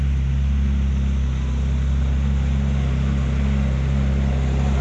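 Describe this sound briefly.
Bobcat 463 skid steer's small diesel engine running under load as it drives.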